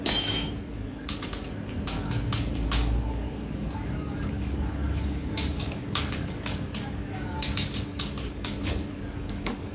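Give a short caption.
Small metallic clicks and clinks of hand tools working on a bicycle's rear derailleur.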